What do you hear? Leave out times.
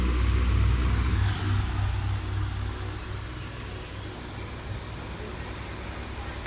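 Steady low mechanical hum with a faint hiss.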